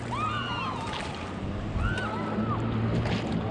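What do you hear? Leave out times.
River water rushing around an inflatable raft, with paddles dipping and splashing.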